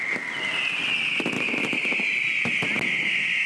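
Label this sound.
fireworks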